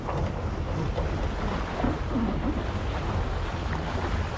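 Steady wind rumbling on the microphone over the rush of water along the hull of a Farr 280 sailboat under sail at about 8 knots.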